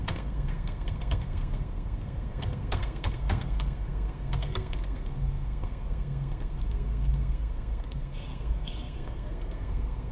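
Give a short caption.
Computer keyboard typing: sparse, irregular keystrokes over a low steady hum.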